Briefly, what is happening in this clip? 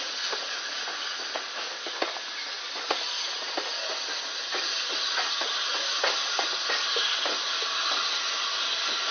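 Steam-hauled train running slowly, heard from an open carriage window.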